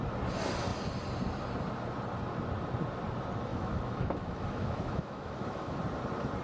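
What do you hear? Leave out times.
Tobu Skytree Line local electric train standing at a station, heard from the driver's cab: a steady low hum and rumble from its equipment, with a few short hisses.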